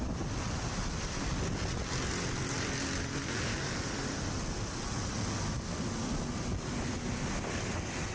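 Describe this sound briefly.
Riding a motorcycle through city traffic: steady engine and road noise from the bike and the traffic around it, with the engine pitch rising and falling.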